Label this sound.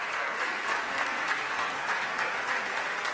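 audience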